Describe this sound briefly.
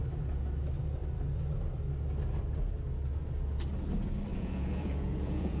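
Volvo EC220DL hydraulic excavator's diesel engine running steadily while digging, heard from inside the cab as a loud low drone, with a few light knocks along the way.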